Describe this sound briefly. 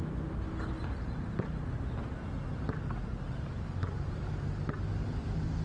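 A steady low engine-like rumble, with a basketball bouncing and thudding on an outdoor court in irregular sharp knocks.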